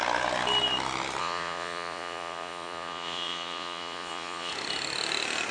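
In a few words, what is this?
siren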